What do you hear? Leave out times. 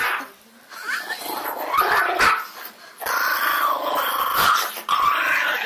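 Small dog growling in long, rough stretches with brief pauses while eating from its plate: a food-guarding growl.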